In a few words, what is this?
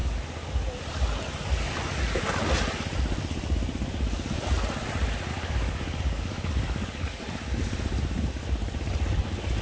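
sea waves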